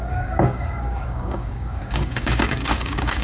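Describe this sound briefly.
A deck of oracle cards being shuffled by hand.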